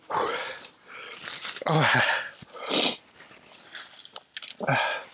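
A man's heavy, wheezy breaths and sniffs through a chili-burned mouth and nose: several short breathy exhales about a second apart, one sharper hiss about two and a half seconds in, and a blow into a tissue near the end. It is a reaction to the heat of a very hot chili.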